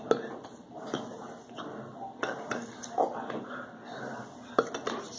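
Irregular sharp clicks and taps of hands striking and brushing against each other while signing, among soft breathy mouth sounds.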